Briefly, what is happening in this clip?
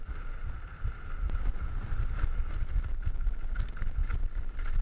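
Mountain bike descending a dirt trail, recorded on the rider's body-mounted camera: heavy wind rumble on the microphone with the constant rattle and knocking of the bike and its tyres over the rough ground. A steady high hum runs through it.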